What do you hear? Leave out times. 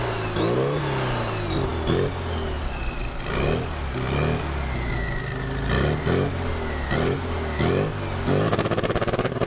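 Turbocharged air-cooled VW Beetle flat-four accelerating hard through the gears, the engine note climbing and dropping with each shift, with a turbo whistle that rises to a high, steady whine.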